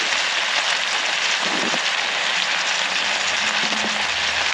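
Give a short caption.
Chopped vegetables frying in a pan.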